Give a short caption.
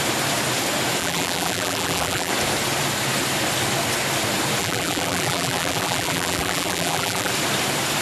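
Steady, even rushing noise throughout.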